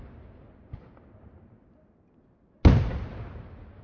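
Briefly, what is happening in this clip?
Daytime fireworks shells bursting in the sky.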